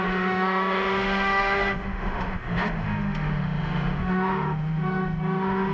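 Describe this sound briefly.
A Honda Challenge race car's engine under hard load, heard from inside the stripped, roll-caged cabin. Its pitch climbs and drops repeatedly as it is driven through the gears.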